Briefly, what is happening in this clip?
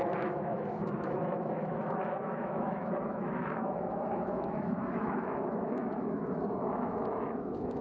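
Steady drone of an aircraft passing overhead, its tone sweeping slowly down and back up, with the soft thuds of a cantering horse's hooves on dirt.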